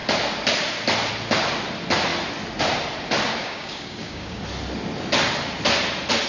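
Sharp knocks about two a second, each echoing briefly in a large shed, pausing for about a second and a half past the middle before starting again: broccolini bunches being knocked down on a packing table.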